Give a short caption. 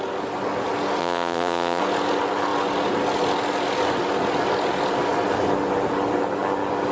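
A steady droning hum with several held tones.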